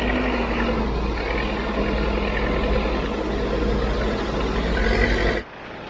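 A motor vehicle running along a road, a steady rumble with a faint wavering engine drone. It cuts off suddenly about five and a half seconds in, leaving a much quieter background.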